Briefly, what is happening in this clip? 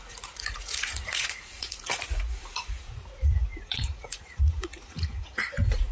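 Close-up chewing and crunching of crisp fried bread: irregular small crunches and clicks from mouths eating.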